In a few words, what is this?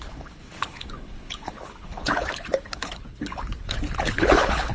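fish splashing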